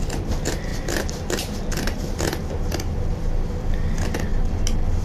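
Scissors snipping through a piece of burlap, a run of short, irregular cuts.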